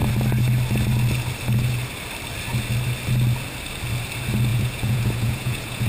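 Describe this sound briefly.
Lady Knox Geyser erupting: a muffled low rush from the jet of water and steam that swells and fades irregularly.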